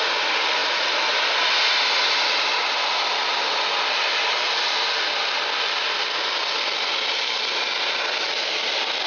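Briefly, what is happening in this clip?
Harrier jump jet hovering.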